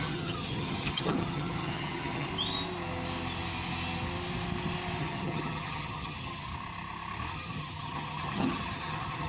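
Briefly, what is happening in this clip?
Liebherr L554 wheel loader running steadily as it works its bucket, with a whine that rises and falls in pitch over the engine note and a few sharp knocks of the bucket and stones.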